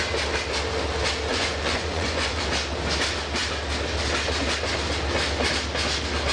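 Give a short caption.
CFR 060-DA (LDE2100) diesel-electric locomotive's Sulzer engine running with a steady low rumble.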